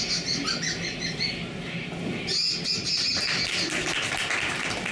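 Parrot-style squawks and chirps in quick high-pitched pulses, two runs of them, followed by a quick run of sharp clicks or claps.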